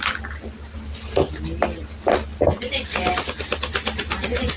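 Large-billed crow's beak knocking and tugging at a plastic tape dispenser and its tape: a few sharp separate knocks, then a fast run of small clicks over the last two seconds.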